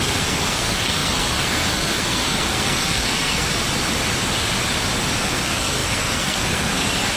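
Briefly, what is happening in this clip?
Steady forest ambience: an even background hiss with faint high-pitched animal calls.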